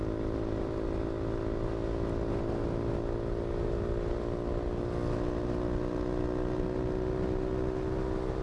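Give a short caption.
160 cc single-cylinder motorcycle engine running at a steady cruising speed under a heavy rush of wind noise.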